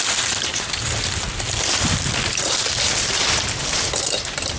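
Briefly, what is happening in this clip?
Date palm fronds rustling and crackling as thorns are cut from them with a small sharp hand blade.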